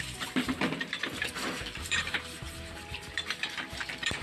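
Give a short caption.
A plastic scrub brush scrubbing a wet wire bird cage and its plastic tray: quick, irregular scraping and rattling of the wire mesh, with water splashing.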